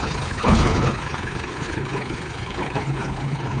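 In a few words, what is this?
backhoe loader engine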